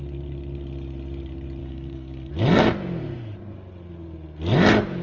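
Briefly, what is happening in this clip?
Chevrolet C8 Corvette's 6.2-litre V8, fitted with Paragon Performance sport catalytic converters and the stock exhaust, starts up and holds a high idle.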